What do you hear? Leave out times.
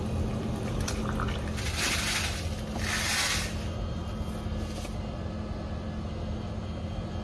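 Water bubbling in a pot on an induction hob as spinach is pushed down into it, over a steady low hum.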